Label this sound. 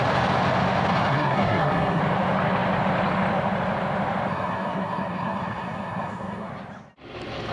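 diesel locomotive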